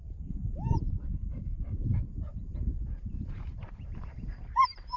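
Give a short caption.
Nine-week-old German shepherd puppy giving a few short, high-pitched cries.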